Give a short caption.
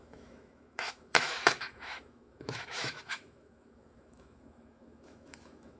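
Handling noise from a USB-C audio and charging adapter being plugged into a smartphone's port and moved about on a hard surface.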